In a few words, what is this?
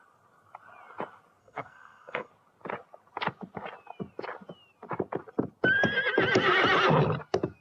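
horse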